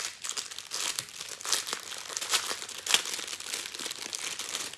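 Small clear plastic bags of diamond painting drills crinkling and rustling as they are handled in the hands, with irregular sharp crackles.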